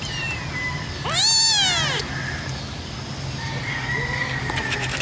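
Munchkin kitten meowing: one loud, high call whose pitch rises and falls, about one and a half seconds in, then a fainter, lower mew about four seconds in.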